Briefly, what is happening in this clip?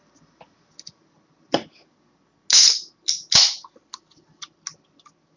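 Aluminium soda can handled with a few light clicks and knocks.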